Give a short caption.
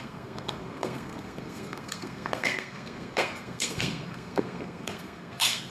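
Hard plastic flashlight case being shut: a series of sharp plastic clicks and knocks as the lid closes and is pressed and snapped down.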